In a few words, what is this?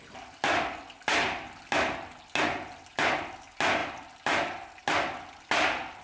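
hammer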